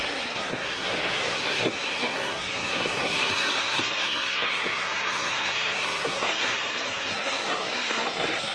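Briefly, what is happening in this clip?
Boeing 777-9's GE9X turbofan engines running at taxi power as the airliner rolls past close by: a steady jet rumble with a faint whine on top.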